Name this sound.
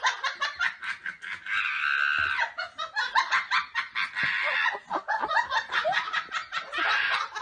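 laughter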